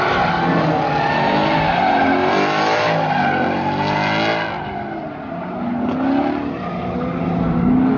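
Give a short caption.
A drift car sliding through a coned course, its engine revving up and down over and over while the rear tyres spin and squeal.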